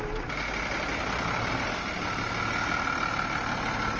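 Yellow city minibus running close by, engine humming, with a steady high whine over the noise. About half a second in, the sound changes abruptly from rising tones to this steady hum.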